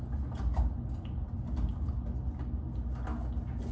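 Pancake batter cooking in a buttered frying pan: faint, irregular crackles and pops over a low steady hum.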